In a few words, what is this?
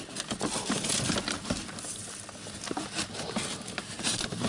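rustling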